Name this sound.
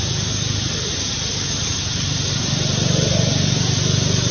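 background rumble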